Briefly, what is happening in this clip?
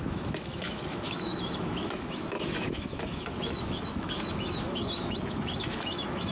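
Wind and water lapping at the waterside, with knocks and clicks of fishing tackle being handled.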